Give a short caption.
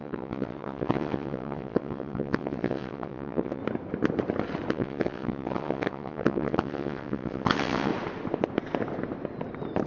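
Fireworks going off one after another: dense crackling and popping, cut through by a few loud whistles that fall in pitch.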